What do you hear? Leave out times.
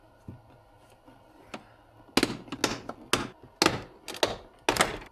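Snap-fastener clips of a Tesla Model S front door trim panel popping out of the door as the panel is pulled off by hand: a few light clicks.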